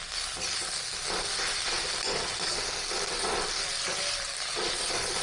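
Spiced potato and vegetable filling being stirred in a kadhai over the flame: a spoon scraping through the mash over a faint sizzle, with one sharp clink of metal about one and a half seconds in.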